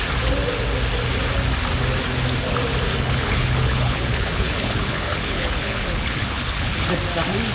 Hotest day in Paris so far in 2022 fountain, people chatting on benches in this green square, Rue Clotaire, Paris, France - Morning atmosphere on the hotest day so far in 2022
Morning atmosphere on what was forecast to be the hotest day in Paris so far in 2022. Extreme temperatures reaching 40C much earlier than usual. A small green square with fountain and people resting or chatting on bendhes. Pigeons call and cars pass.
France métropolitaine, France, 18 June, ~10:00